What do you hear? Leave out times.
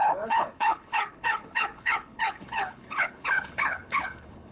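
Domestic turkeys calling.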